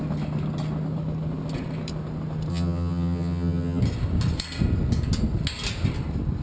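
Metal lanyard snap hooks clicking and clinking against the tower's steel members as they are moved along, over a dense low rumble typical of wind on the microphone. A steady low hum stops about three and a half seconds in, and the rumble grows louder after that.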